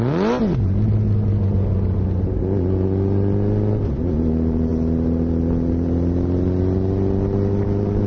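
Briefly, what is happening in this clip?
Suzuki Hayabusa's inline-four engine under way, its pitch climbing slowly through each gear and dropping at the shifts.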